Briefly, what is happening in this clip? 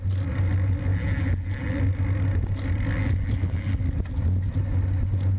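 Loud, steady low wind rumble on the microphone of a bike-mounted action camera moving at about 22 mph in a racing pack.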